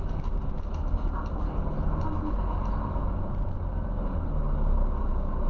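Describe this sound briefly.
Scania CityWide Euro 6 city bus with a ZF automatic gearbox, heard from inside the passenger cabin while driving: a steady low engine and road rumble.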